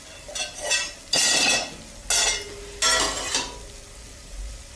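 Chopped carrots and onions being stirred in a pan of warm oil: about four scraping strokes of the utensil through the vegetables, over a sizzle. The vegetables are softening gently in the oil, not browning.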